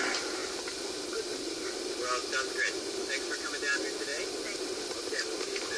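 Low steady hum with faint, indistinct small sounds about two to three and a half seconds in.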